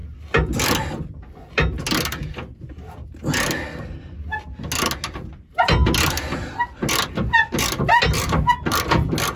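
Socket ratchet wrench clicking in short strokes on a stiff, rusted bolt under a truck, the strokes coming faster and closer together from about five and a half seconds in, with a few short squeaks in the middle of that run.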